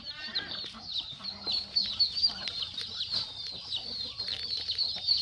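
A flock of chickens clucking, over a constant stream of high, quick peeping from chicks.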